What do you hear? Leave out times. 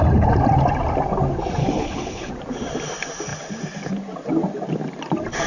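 A diver breathing underwater, heard through the camera's waterproof housing.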